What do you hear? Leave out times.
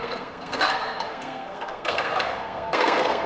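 City street ambience: a steady background hum.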